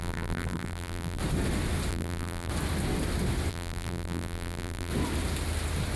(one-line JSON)
{"title": "Zhongzheng District, Taipei - Thunderstorm", "date": "2013-07-06 15:23:00", "description": "Traffic Noise, Thunderstorm, Sony PCM D50, Binaural recordings", "latitude": "25.05", "longitude": "121.53", "altitude": "24", "timezone": "Asia/Taipei"}